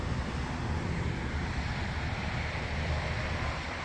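Steady low rumble of idling diesel trucks, with wind hissing and buffeting on the microphone.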